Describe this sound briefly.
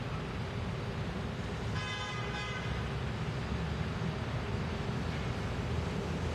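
City street traffic with a city bus's diesel engine rumbling closer.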